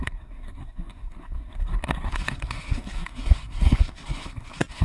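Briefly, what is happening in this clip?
Running footfalls on dry ground with gear jostling, and wind rumbling on the microphone.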